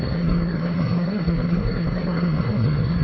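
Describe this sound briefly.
Cessna 182 Skylane's piston engine and propeller droning steadily in flight, with no change in power.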